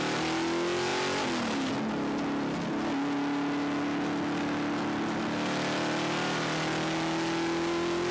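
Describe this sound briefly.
Race car engine running at speed, its pitch climbing slowly.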